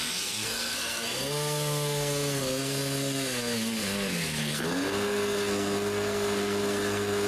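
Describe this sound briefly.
Engine of a portable fire pump running at high revs.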